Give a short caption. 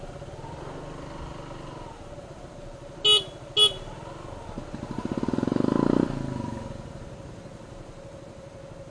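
Suzuki Gixxer SF's single-cylinder engine running at low speed.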